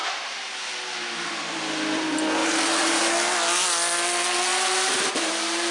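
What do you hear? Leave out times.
Porsche 997 GT+ rally car's flat-six engine revving hard through the gears, heard from the roadside. The pitch climbs and drops back with each upshift.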